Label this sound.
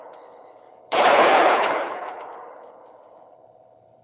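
pistol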